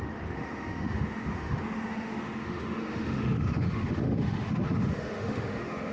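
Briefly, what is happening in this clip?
Road traffic.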